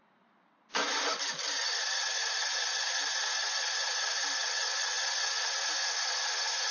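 Generac standby generator's starter cranking its overhead-valve engine, a loud, steady noise that starts suddenly about half a second in and does not settle into running. This is the repeated failed cranking behind the overcrank and RPM sense loss faults, which a faulty starter turned out to cause.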